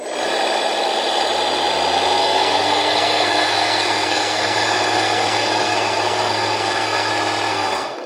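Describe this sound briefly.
Electric drive motors and hydraulic pump of a 1/14-scale radio-controlled vibratory road compactor whining as it drives through sand with its vibrating drum running, the pitch stepping up and down as the motors change speed.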